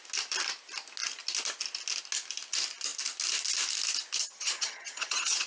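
Hard plastic parts of a combining robot toy clicking and rattling as they are handled and snapped together: a quick, irregular run of sharp clicks.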